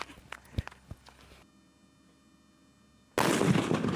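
A lit box firecracker goes off with a sudden, very loud blast about three and a half seconds in. The noise carries on and fades slowly rather than stopping at once.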